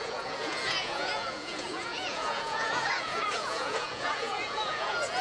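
Spectators chattering: many voices talking over one another at a steady level, with no single voice standing out.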